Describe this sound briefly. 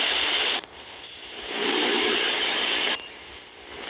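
Static hiss from a Sihuadon R-108 portable receiver being tuned step by step on mediumwave. The sound cuts out abruptly for a moment between steps, three bursts in all.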